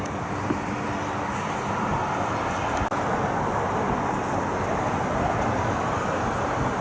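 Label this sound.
traffic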